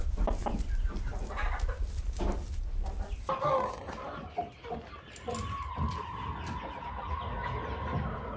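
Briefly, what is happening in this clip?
Chickens clucking and calling, fairly faint.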